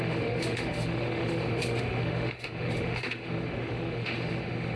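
A steady mechanical hum with a few sharp clinks and knocks over it.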